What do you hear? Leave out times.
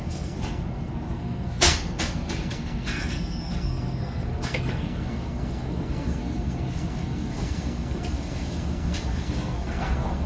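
Inside a Class 156 Sprinter diesel multiple unit running along the line: its Cummins diesel engine gives a steady low drone under the rumble of wheels on rail. A few sharp knocks come through.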